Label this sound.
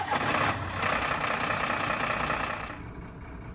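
truck engine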